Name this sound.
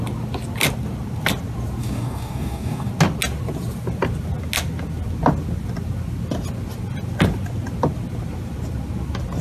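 bumper cover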